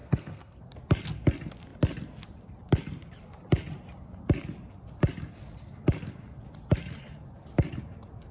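A basketball dribbled on an asphalt street: a steady bounce a little more often than once a second, about a dozen bounces.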